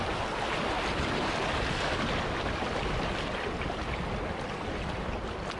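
Rushing whitewater of a river rapid churning around an open canoe as it is paddled through, with wind buffeting the microphone.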